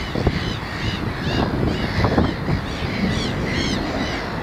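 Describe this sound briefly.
Crows cawing repeatedly.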